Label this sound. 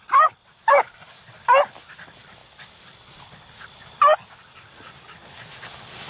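dog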